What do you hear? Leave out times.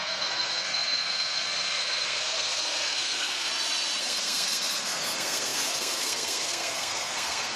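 Boeing 747's four jet engines on low final approach, a steady loud roar with a high whine that drops slightly in pitch as the airliner passes overhead.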